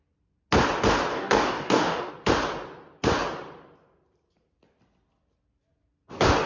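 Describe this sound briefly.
Handgun fired in two quick strings, each shot ringing off the concrete-block walls of an indoor range.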